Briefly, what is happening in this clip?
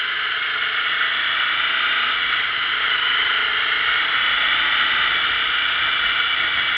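Motorcycle riding at town speed, heard from a camera mounted on the bike: a steady mix of engine, wind and road noise, with slight slow shifts in pitch as the speed changes.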